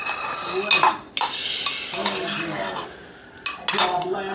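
Metal cutlery clinking and scraping against a bowl of rice and gravy as it is eaten: several sharp clinks with a brief metallic ring, in two clusters near the start and near the end.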